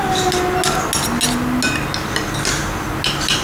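Metal spoons clinking against a glass bowl as thick, sieved rice porridge is stirred and scooped: a series of light, irregular clinks, coming closer together near the end.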